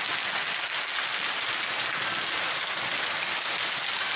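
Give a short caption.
Steady rain falling, an even, unbroken hiss that stays at the same level throughout.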